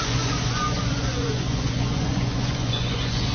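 A steady low buzzing hum under a faint, even hiss.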